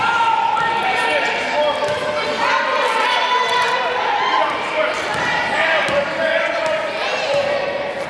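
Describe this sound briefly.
Basketball bouncing and being dribbled on a hardwood gym floor, with many overlapping voices of players and spectators ringing in the hall.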